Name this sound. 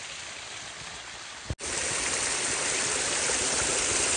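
stream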